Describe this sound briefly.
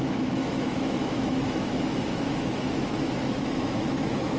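Boeing 767-300 cabin noise heard inside the cabin at a window seat near the wing engine: a steady low roar of the jet engines and rushing air during the descent on approach.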